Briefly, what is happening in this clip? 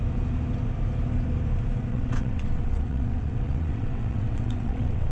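Valtra tractor's diesel engine running steadily under load, heard from inside the cab while it drives over a silage clamp to compact the grass.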